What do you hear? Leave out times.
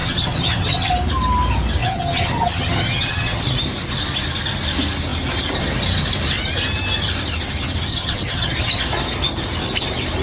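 Many small aviary birds chirping and calling together: a continuous chatter of high chirps with repeated short curved calls.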